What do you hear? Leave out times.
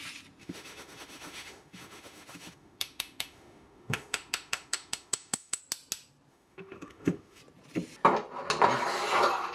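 Hand filing and rubbing of a small brass part.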